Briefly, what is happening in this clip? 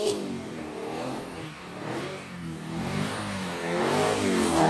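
Cars doing burnouts and donuts: engines revving up and down over and over, with tyres squealing and skidding on the pavement.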